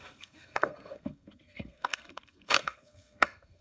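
A carbon-steel bushcraft knife drawn out of its Kydex sheath by hand: a series of sharp plastic clicks and scrapes, the loudest about three and a half seconds in.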